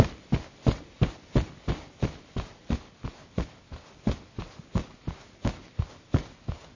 Sound effects > Human sounds and actions
footsteps carpet, run
running, carpet, footsteps, foley